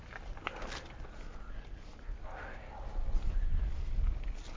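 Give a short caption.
Mountain bike ridden fast over a dirt forest singletrack: tyre and trail rumble with sharp rattling clicks from the bike.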